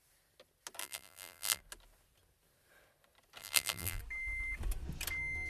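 Key clicking and jingling as it goes into a Honda Odyssey's ignition, then the engine starting about four seconds in and running at a steady low idle, with two short beeps. The start shows that the immobilizer chip in the glued-up key fob is being read.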